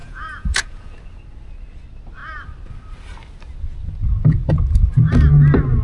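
Short arched bird calls, repeated a few times, over clicks and knocks from a spinning rod and reel being handled as a jerkbait is worked. About four seconds in, a low rumble and a run of denser clicks grow louder.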